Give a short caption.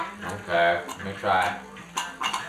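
Voices, a child's among them, without clear words.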